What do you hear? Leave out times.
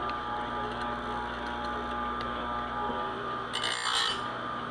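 Electric chainsaw-chain grinder running steadily with its motor hum, while the grinding wheel is brought down onto the chain's cutter teeth in three sets of three short, loud grinding bursts.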